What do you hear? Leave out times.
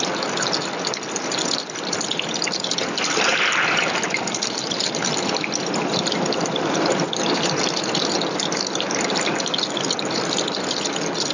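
A thin stream of water trickling down a rock face and splashing onto wet pebbles: a steady hiss with a dense crackle of small splashes.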